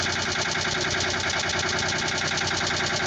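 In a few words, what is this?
diesel engine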